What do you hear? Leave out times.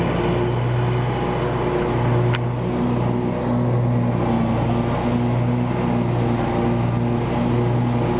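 Scag Cheetah 52 zero-turn mower's engine running steadily under way, heard from the operator's seat.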